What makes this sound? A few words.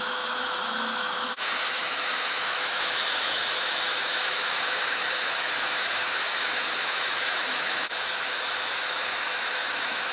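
CNC router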